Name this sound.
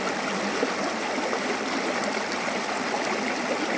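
stream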